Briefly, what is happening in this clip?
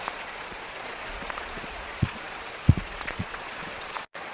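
Steady hiss of light rain, with scattered raindrop ticks, in a riverside scene.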